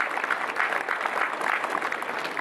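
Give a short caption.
A crowd applauding in a welcome, many hands clapping at once.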